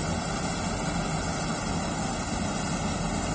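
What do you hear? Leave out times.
Kartar 4000 combine harvester running under load as it cuts paddy.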